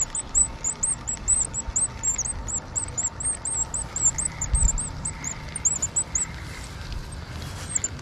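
Spinning reel being cranked fast, squeaking with a rapid series of short high chirps, about four or five a second, that stop about six and a half seconds in and briefly return near the end, over low thumps of the rod being handled.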